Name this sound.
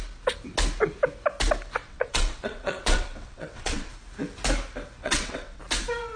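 dog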